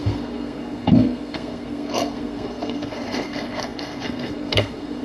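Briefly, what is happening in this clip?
A lemon half twisted and pressed down on a stainless-steel cone juicer, giving a soft wet rasping. A few sharp knocks break in.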